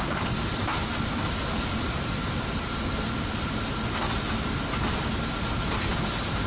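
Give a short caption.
City bus driving along a street, heard from inside near the front.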